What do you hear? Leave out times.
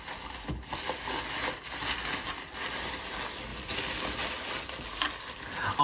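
Pink tissue paper crinkling and rustling as it is pulled open by hand, with irregular small crackles.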